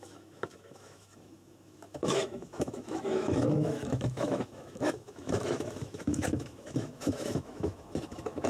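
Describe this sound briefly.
Unboxing handling noises: a cardboard box and its packaging scraped, rustled and knocked about in irregular bursts, with sharp clicks among them.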